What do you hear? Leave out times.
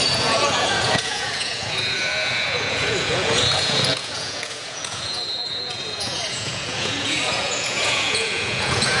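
Live basketball game sound in an echoing gym: a ball dribbling and bouncing on the hardwood, sneakers squeaking in short high squeals several times, and players and onlookers calling out.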